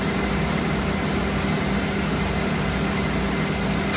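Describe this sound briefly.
Cabin sound of a Nova Bus LFS city bus idling: a steady drone with a constant hum that does not change in pitch, plus a few light clicks.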